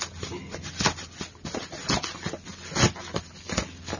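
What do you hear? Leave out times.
Toy packaging being handled: irregular rustling, crinkling and small clicks as an item is taken out.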